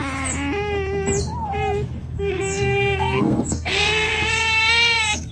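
Otters giving a series of long, steady, high-pitched whining calls, about four in all, with short pauses between them.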